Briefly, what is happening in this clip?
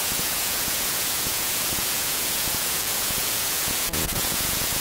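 Loud, steady static hiss with no speech, typical of a faulty or disconnected audio feed in the recording.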